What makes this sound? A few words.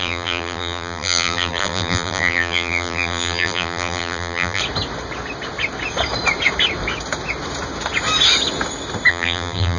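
chicken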